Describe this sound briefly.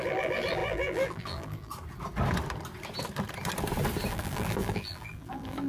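Barbary doves in a nest box.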